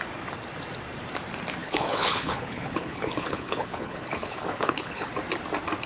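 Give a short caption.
Close-miked eating sounds: fingers tearing and squishing stir-fried squid and rice, with chewing and many small wet mouth clicks.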